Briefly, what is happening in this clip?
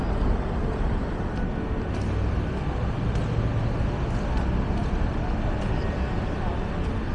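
Busy city-street ambience: voices of passing pedestrians talking over a steady background of road traffic, with cars driving by.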